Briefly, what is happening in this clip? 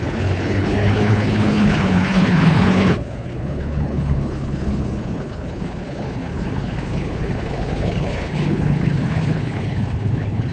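Street traffic.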